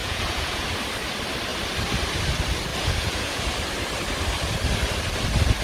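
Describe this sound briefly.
Steady rushing of the Casca D'Anta waterfall pouring into its pool.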